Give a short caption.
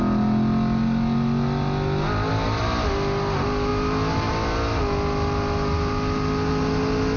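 Twin-turbo 427ci LS V8 in a drag-raced Buick Skylark at full throttle, heard from inside the cabin.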